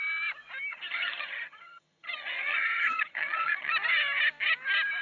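A flock of greater flamingos honking, many calls overlapping, with a short break a little after one and a half seconds in.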